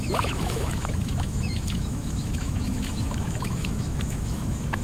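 Lake water splashing and sloshing at the bank as a just-caught fish is released by hand, in several short splashes, the loudest about a second in and near the end, over a steady low rumble.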